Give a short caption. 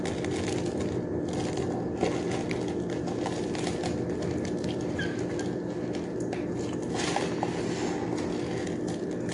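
Slime being kneaded into a plastic tub of foam beads: a continuous crackling and crunching of the beads under the hands, with a few sharp knocks.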